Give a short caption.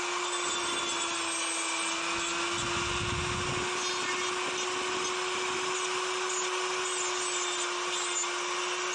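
Handheld rotary tool with a thin cut-off disc running at a steady high speed and grinding through a small metal part, a constant motor whine under a gritty hiss.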